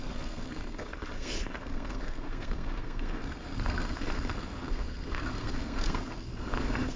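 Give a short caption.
Mountain bike rolling fast down a dirt singletrack: the tyres rush over the packed dirt and leaves under a steady low rumble, with frequent short rattles and knocks from the bike over bumps.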